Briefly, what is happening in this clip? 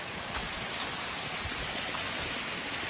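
Steady rush of flowing water.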